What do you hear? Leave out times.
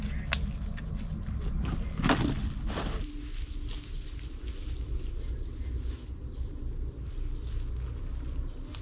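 Forest insects shrilling in a steady, high-pitched drone.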